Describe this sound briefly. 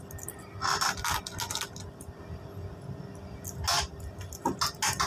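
Scattered light clicks and knocks in small clusters with pauses between them.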